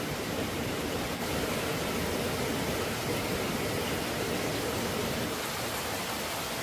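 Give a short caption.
Steady rushing noise of heavy water, with no pauses.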